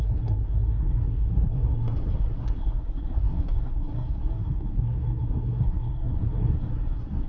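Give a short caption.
4x4's engine running under load as it climbs a snow-covered mountain track, heard from inside the cabin, its note rising and falling a little with speed.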